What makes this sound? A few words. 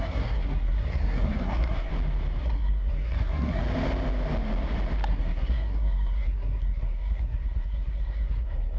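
car engine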